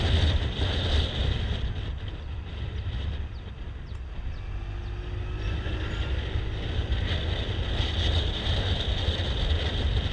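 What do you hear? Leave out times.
Riding noise from a scooter on the move, picked up by a GoPro: a steady low rumble of wind and road noise with the running motor underneath.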